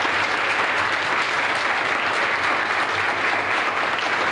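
Crowd applauding: steady, dense clapping from many hands with no break.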